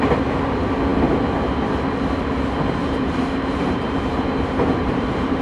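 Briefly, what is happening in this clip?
JR East 209 series 2100 subseries electric train running at steady speed: a steady hum from the running gear.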